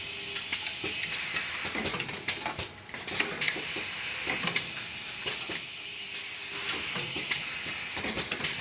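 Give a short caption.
Automatic printing and labeling machine running on a factory line.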